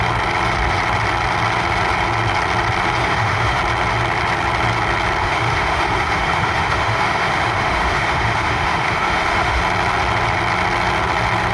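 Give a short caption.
Tornado lamp's motor running steadily, making a rumbling noise as it spins the water into a vortex.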